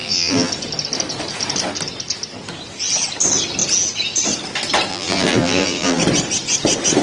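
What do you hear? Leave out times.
Birds chirping and twittering in a dense, continuous chatter.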